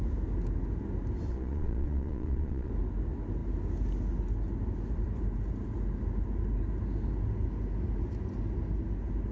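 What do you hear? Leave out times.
Steady low rumble of a Boeing 737 airliner's engines and airflow, heard inside the cabin during the climb after takeoff.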